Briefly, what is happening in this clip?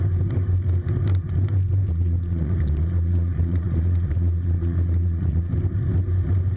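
Steady low wind roar and road rumble on a bicycle handlebar-mounted action camera as the road bike rolls along at speed.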